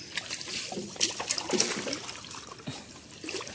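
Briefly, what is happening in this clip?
Water sloshing and splashing in irregular strokes as someone wades through shallow water.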